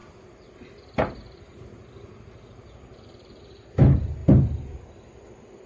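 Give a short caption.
Hammer driving nails into wooden wall planks.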